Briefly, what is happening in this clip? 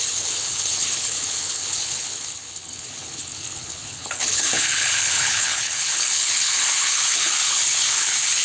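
Sliced onions, garlic and curry leaves sizzling in hot oil in a non-stick wok, with a plastic spatula scraping and stirring.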